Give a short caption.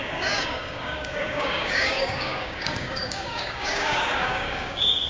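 Basketball dribbled on a gym floor during youth game play, with spectators talking and calling out in a large gym.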